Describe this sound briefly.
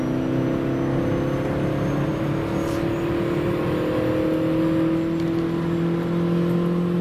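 Mazda MX-6's 2.0-litre FS inline-four engine heard from inside the cabin under hard acceleration.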